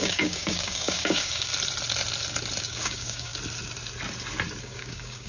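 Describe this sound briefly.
Food frying in hot oil in a clay cooking pot: a steady sizzle with spattering crackles and occasional knocks.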